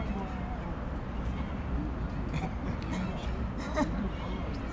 walther, park, vogel, weide, musik, gitarre, singende menschen, das leben ist eine autobahn, reden, gespräche, lachen, fußball, heimliche aufnahme, flugzeug, gitarrengeplänkel, kinder, geschrei, waltherpark, vogelweide, fm vogel, bird lab mapping waltherpark realities experiment III, soundscapes, wiese, parkfeelin, tyrol, austria, anpruggen, st.